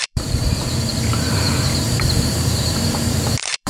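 Steady high insect trill, with a low background rumble, cut by two brief dropouts to silence near the start and near the end.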